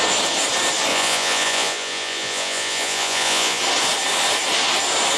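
Dyson hair-styling tool switched on, blowing a steady rush of air with a thin, high motor whine over it.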